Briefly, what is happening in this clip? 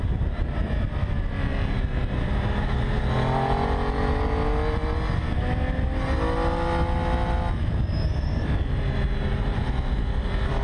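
Triumph Street Triple R's 675 cc inline three-cylinder engine under way at speed, its note climbing in several runs and dropping back between them as it pulls through the gears and rolls off for bends. Heavy wind rush on the bike-mounted camera runs underneath.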